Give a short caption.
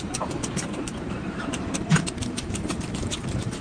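Eating sounds played at double speed: wet chewing and lip smacking, with the squelch of fingers mixing rice into mutton boti curry, making a dense run of quick clicks and smacks.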